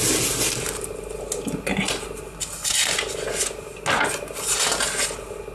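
An ink blending tool brushing over paper for about a second, then the paper pages of a handmade journal being turned and handled, giving several short rustles and light taps.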